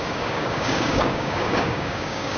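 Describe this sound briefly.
Factory machine sounds: bursts of hissing like compressed air or spray.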